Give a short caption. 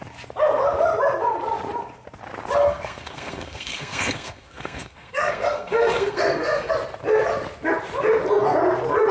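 Dogs barking and vocalizing in play.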